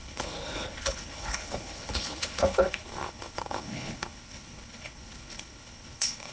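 Plastic parts of a transformable action figure (Generation Toy GT-2 Tyrant) clicking and rattling as they are folded and tabbed together by hand. Scattered small clicks, the loudest a pair near the middle.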